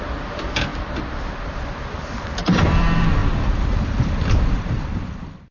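Wind rumbling on the microphone in an open boat. About two and a half seconds in comes a sudden loud mechanical whine with a rattle, which then dies away.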